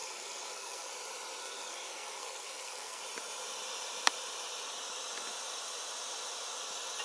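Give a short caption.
Sanyo M-W15K boombox giving a steady hiss through its speakers, broken by a few single switch clicks.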